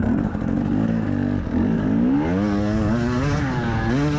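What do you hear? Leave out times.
Two-stroke single-cylinder engine of a KTM 250 EXC TPI dirt bike, running at low, steady revs.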